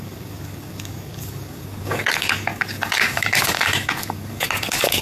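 The plastic packaging of a Kinder Joy egg crinkling and crackling in dense clusters as it is handled and its sealed lid is peeled back. The crinkling starts about two seconds in.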